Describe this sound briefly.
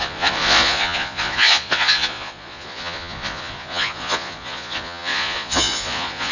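Camping gear being handled and unpacked: a nylon stuff sack rustling, and thin metal wire pieces clicking and clinking against each other.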